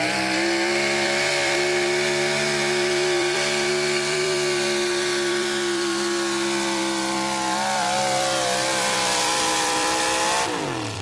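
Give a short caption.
A 4wd pickup's pulling engine at full throttle dragging a weighted sled.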